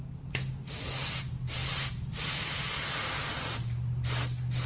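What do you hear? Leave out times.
Compressed air hissing as it is blown through a car lift's hydraulic hose to purge debris from the line: several short blasts.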